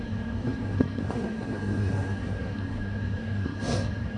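Room tone with a steady electrical hum, a few faint clicks about a second in, and a short hiss near the end.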